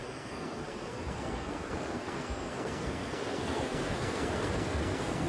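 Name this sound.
ocean surf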